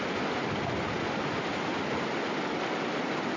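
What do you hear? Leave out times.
Shallow stream flowing and rippling steadily over a stony bed.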